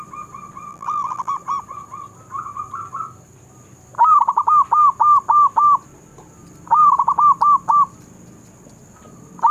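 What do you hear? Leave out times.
Zebra doves (perkutut) cooing.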